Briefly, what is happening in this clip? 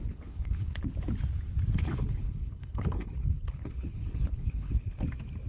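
Wind rumbling on an action camera's microphone aboard a fishing kayak, with scattered small knocks and clicks.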